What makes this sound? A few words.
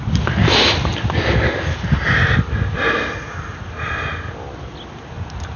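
footsteps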